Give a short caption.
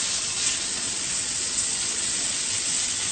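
Ram cutlets sizzling as they fry in a hot frying pan, a steady high hiss.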